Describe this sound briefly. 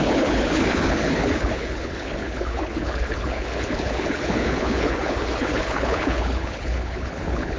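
Sea waves breaking and washing ashore.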